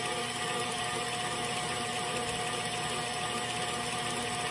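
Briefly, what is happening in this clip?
KitchenAid stand mixer running steadily, its wire whisk whipping eggs and sugar in the steel bowl: an even motor hum and whisk whirr. The batter is nearly whipped to the pale lemon-cream stage.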